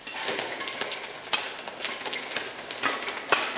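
Badminton rackets striking a shuttlecock in a fast doubles rally: sharp smacks about every half second to second, starting about a quarter second in.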